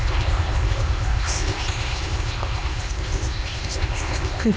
pier, Novigrad, Croatia - still poem
variation on Lepa Vida